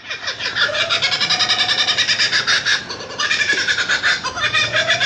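Laughing kookaburra calling: a rapid run of chuckling notes, about ten a second, in two bouts with a short break about three seconds in.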